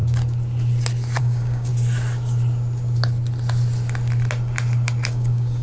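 Plastic scraper tool scraping excess air-dry clay off the top of a silicone mould: a scattering of small clicks and light scrapes, over a steady low hum.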